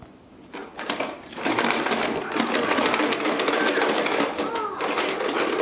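Toddler's plastic toy push lawn mower clattering with rapid clicks as it is pushed along the floor, starting about one and a half seconds in.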